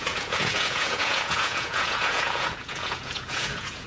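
Close-miked chewing of crispy fried food: a dense run of wet crunching and mouth sounds.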